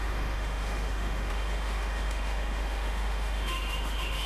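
Steady low rumble of road traffic, engines running close by. A high steady tone, about a second and a half long, starts near the end.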